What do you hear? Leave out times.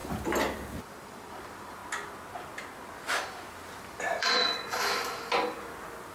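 Hand-pumped hydraulic tube bender being worked to bend a steel roll-cage tube the last few degrees.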